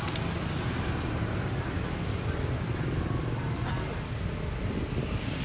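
Street traffic, mostly motorbikes and scooters passing close by, a steady drone of small engines and tyres.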